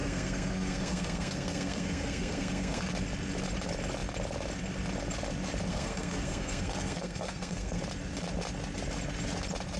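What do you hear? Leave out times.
Skyranger microlight's engine and propeller running steadily at low power while taxiing on a grass strip.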